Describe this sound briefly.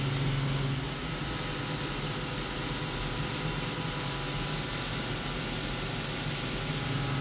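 CNC mill's spindle and end mill cutting Monel K500 under flood coolant: a steady machine noise with a constant high whine and a low hum.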